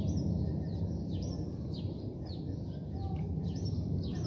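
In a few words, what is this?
bird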